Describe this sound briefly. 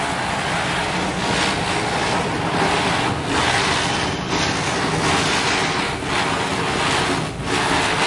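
A large Cock brand 70 cm ground chakkar (ground-spinner firework) spinning on concrete while its charge burns: a steady, loud rushing hiss of spraying sparks that swells and dips.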